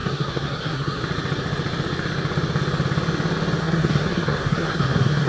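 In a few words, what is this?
excavator engine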